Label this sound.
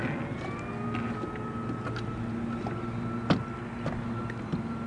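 trolling motor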